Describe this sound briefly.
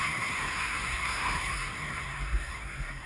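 Skis running over hard, frozen corduroy snow, with wind rushing past, as a steady hiss and scrape.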